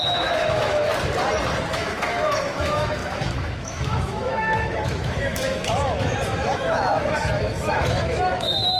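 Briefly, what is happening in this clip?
Volleyball play in a reverberant gym: ball strikes and thuds with players' shouts and calls.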